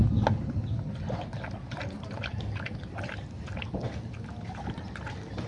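Newborn puppies suckling at their mother and the mother dog eating soft food from a bowl: a stream of irregular wet clicks and smacks. A low rumble lies underneath, strongest at the very start.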